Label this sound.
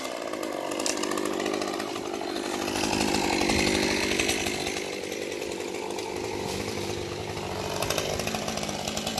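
chainsaw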